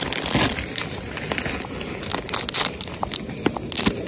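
Plastic food wrapper being crinkled and torn open, a run of sharp irregular rustles.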